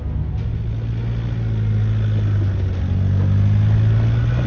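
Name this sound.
SUV engine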